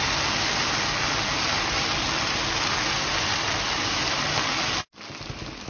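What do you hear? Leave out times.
Chopped tomatoes and onion sizzling and frying in a frying pan while a wooden spoon stirs them, with a few sharp knocks of the spoon against the pan.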